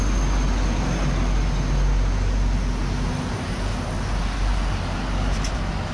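Steady road-traffic rumble with a faint engine hum, swelling louder about one and a half seconds in as a vehicle passes.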